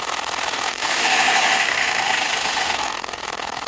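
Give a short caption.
Cold start of a Kubota-based Nanni marine diesel.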